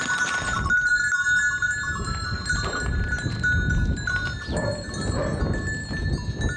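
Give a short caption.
A flock of sheep on the move, the bells they wear clanking and jingling continuously, with many overlapping ringing tones.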